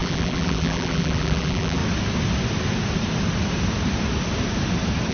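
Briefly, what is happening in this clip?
Manavgat waterfall, a broad, low cascade of river water pouring over a rock ledge into a pool, makes a steady, loud rush with a deep rumble underneath.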